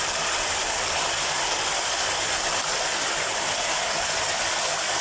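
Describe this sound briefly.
Fast-flowing stream rushing over rocks in small rapids: a steady, even rush of water.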